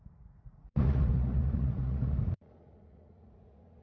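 Light aircraft engine and propeller noise heard inside the cabin, in short cut-together clips: a loud rushing stretch from about a second in to about two and a half seconds, then a quieter steady low drone.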